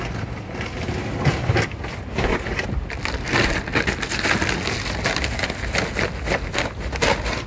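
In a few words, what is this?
plastic bag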